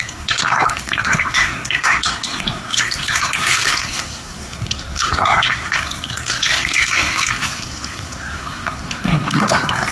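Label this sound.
water splashing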